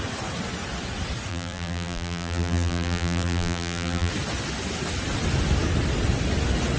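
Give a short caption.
Rough surf breaking on a sandy beach: a continuous deep rumble and hiss of churning white water that swells louder several times as big waves crash.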